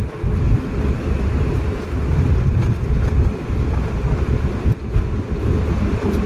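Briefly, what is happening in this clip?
Steady low rumble from inside a vehicle rolling across a concrete airport apron: its running engine and tyre noise.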